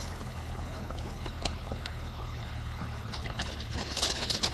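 Fiat Ducato motorhome's engine running low and steady as it rolls slowly over a loose-stone riverbed, with stones crackling and popping under the tyres, thickest near the end.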